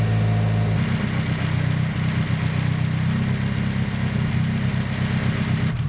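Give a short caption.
Honda Civic Si's turbocharged four-cylinder engine fired up and idling steadily, its first run after the new front-mount intercooler and charge piping went in.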